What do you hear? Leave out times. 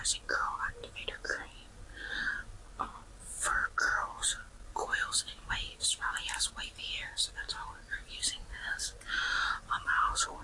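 A woman whispering softly, with hissy sibilants.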